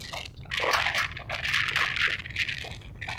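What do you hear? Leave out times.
Volvo crawler excavator's bucket scraping and crunching through dry soil and weeds on a bank, in irregular bursts.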